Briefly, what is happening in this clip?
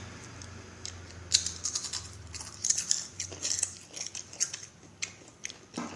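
A child biting into and chewing Doritos tortilla chips.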